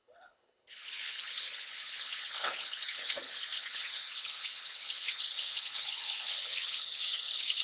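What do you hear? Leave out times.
Tofu pieces frying in hot oil in a wok.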